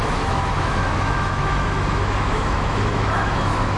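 City bus engine running close by over street traffic noise: a steady low drone that strengthens slightly about half a second in.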